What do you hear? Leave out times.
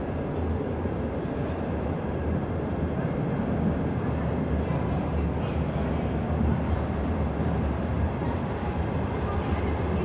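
Berlin U-Bahn Class D57 train running into an underground station.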